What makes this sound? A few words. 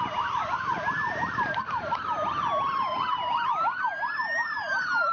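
siren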